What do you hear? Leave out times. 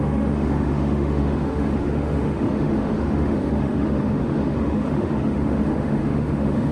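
1995 Bard 3-ton wall-hung heat pump starting up in cooling mode.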